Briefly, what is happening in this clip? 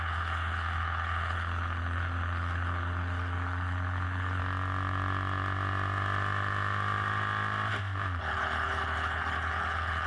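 Formula Vee race car's air-cooled Volkswagen flat-four engine, heard onboard, pulling at full throttle with its pitch slowly climbing.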